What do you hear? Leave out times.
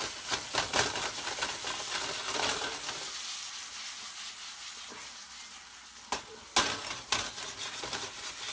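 Chicken breast and chopped kale sizzling in oil in a frying pan, a steady hiss with scattered sharp pops and knocks.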